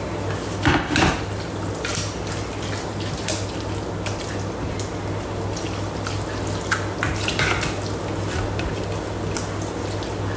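Thermomix spatula pressing and scraping raw mince in the stainless steel mixing bowl, breaking up the lumps: a string of wet squishing and scraping strokes over a steady low hum.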